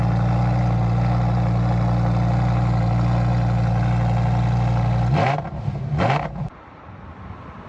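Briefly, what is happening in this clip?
Lamborghini Huracán STO's naturally aspirated V10 running.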